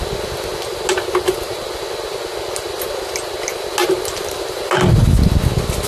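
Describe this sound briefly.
Light clicks and knocks of gloved hands handling plastic cups of dye on a towel-covered bench.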